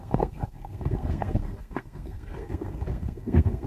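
Hands handling the fabric lining and pads inside a motorcycle helmet shell: soft rustling with small clicks and taps, and a louder knock about three and a half seconds in.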